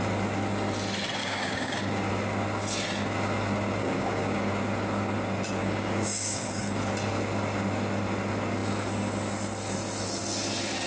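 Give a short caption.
Chisel cutting a spinning wooden workpiece on a wood lathe: an uneven scraping that swells and fades with each pass of the tool, over the lathe's steady low motor hum.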